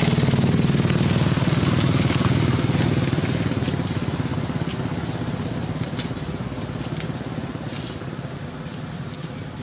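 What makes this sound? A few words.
engine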